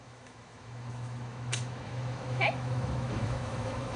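Low, steady rumble like a passing motor vehicle, growing louder from about a second in, with one sharp click near the middle.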